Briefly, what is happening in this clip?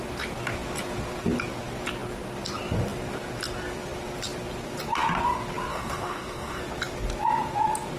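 Close-up eating sounds of field-frog adobo eaten by hand: scattered small clicks of chewing, lip smacks and fingers on the plate over a faint steady hum.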